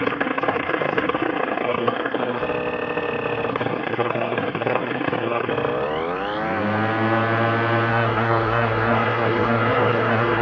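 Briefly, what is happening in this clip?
Ultralight aircraft's small engine running at low power.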